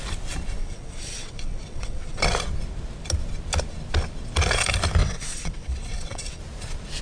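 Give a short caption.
Narrow steel trenching spade chopping and scraping into hard clay soil at the bottom of a trench.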